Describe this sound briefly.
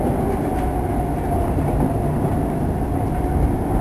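SEPTA Market-Frankford Line Adtranz M4 subway car heard from inside while running.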